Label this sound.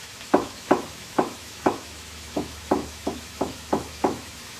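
knife chopping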